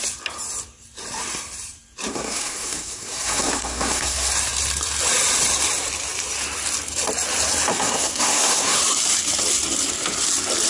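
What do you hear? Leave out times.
Dry leaf litter crackling and rustling under the tyres of an RGT Rock Hammer RC rock crawler as it drives over the forest floor, with many small crunches and clicks.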